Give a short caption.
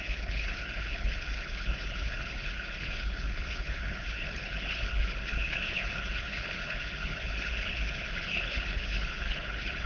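Dog sled gliding over packed snow: a steady hiss of the runners with a low wind rumble on the microphone.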